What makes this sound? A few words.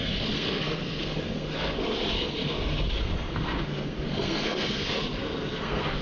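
paddle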